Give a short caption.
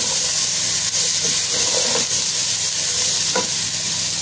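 Shredded vegetables sizzling steadily as they fry in a granite-coated pan, with a wooden spatula scraping and knocking against the pan as they are stirred.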